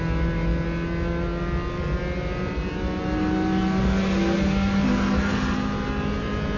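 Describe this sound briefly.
Engine of a small four-cylinder B-Spec race car at full throttle, heard from inside the cabin, rising in pitch as the car accelerates down a straight.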